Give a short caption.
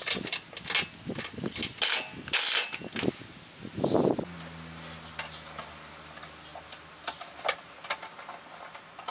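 Irregular metallic clicks and knocks of hand tools and hardware as a ground-wire eyelet is fastened under a screw into the RV frame.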